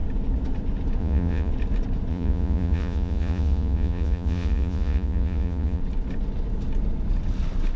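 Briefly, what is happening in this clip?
Two-wheel-drive van driving steadily through a road tunnel, heard from inside the cabin: a loud, even rumble of engine and tyres on the snowy road surface.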